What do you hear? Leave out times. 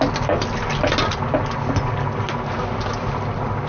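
Water splashing and dripping.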